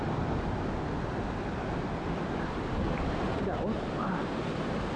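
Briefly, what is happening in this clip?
Ocean surf: waves breaking offshore and washing up the sand in a steady, continuous rush.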